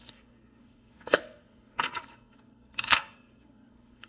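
Crisp green leaves being snapped off a head of cauliflower by hand: three sharp cracks about a second apart, the middle one a quick double and the last the loudest.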